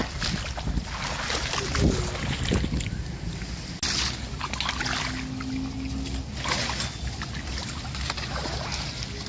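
Reeds rustling and shallow marsh water sloshing as a person wades into a reed bed and reaches into the water. Wind buffets the microphone throughout, with a steady low rumble.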